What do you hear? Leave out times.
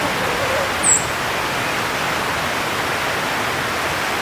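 Steady, even rushing hiss of outdoor background noise.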